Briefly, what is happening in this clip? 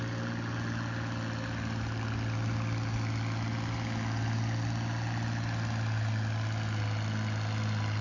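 Massey-Harris 101 Super tractor's six-cylinder engine running under load at a steady pitch while it drags a weight-transfer pulling sled. It grows gradually louder as the tractor comes closer.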